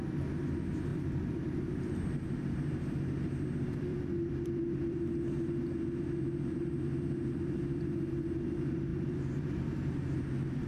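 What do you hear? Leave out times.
Cabin noise of a Boeing 787-9 airliner taxiing.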